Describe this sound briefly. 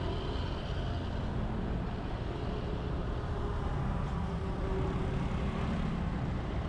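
Steady road traffic: motor vehicles running and passing.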